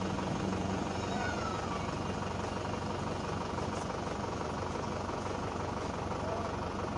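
An engine running steadily at idle under constant background noise.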